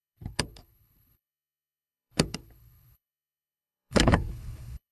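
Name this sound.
car door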